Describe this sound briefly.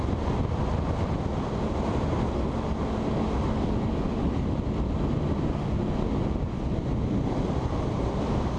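Motorcycle engine running as the bike is ridden through mountain bends, its pitch rising and falling with the throttle, under a steady rush of wind noise.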